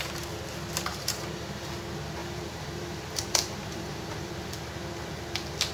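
Small sharp clicks and taps of hands handling the flat ribbon cables and their plastic connectors on a flat-screen TV's circuit boards, scattered, with the sharpest a little past halfway. A steady low hum runs underneath.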